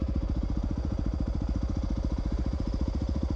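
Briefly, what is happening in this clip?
Dirt bike engine working under load on rough ground, with repeated bursts of throttle.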